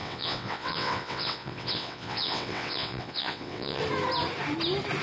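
Birds calling: a high, short falling chirp repeating about twice a second, with faint chicken clucks underneath.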